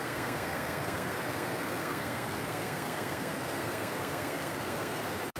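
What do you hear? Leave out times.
Heavy tropical downpour: a steady, dense hiss of rain falling on the ground, the standing floodwater and the roofs.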